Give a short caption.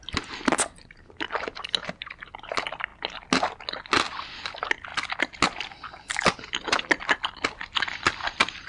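Close-up wet chewing of soft jelly: many quick mouth smacks, clicks and squishes.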